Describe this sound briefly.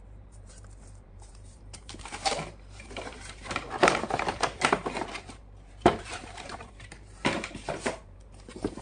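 Clear plastic accessory bags crinkling and rustling in irregular bursts as they are handled and pulled open.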